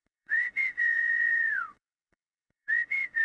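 A whistled call heard twice, about two seconds apart. Each call is two quick short notes and then a long steady note that slides down in pitch at the end.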